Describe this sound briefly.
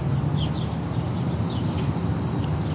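Park ambience: a steady high-pitched insect drone with small birds chirping and trilling now and then, over a low steady rumble of city traffic.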